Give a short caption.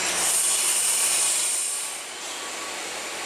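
Heavy diesel tanker truck going down a steep mountain road: the engine rumbles steadily.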